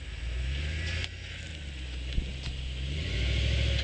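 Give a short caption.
2008 Chevy Silverado's 5.3 V8 through a Flowmaster Super 40 exhaust, revving up and down as the truck crawls through and out of a dry ditch. Several sharp knocks and clunks come through.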